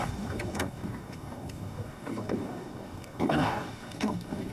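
Steady low rumble of a fishing boat on the water, with a short shout about three and a half seconds in.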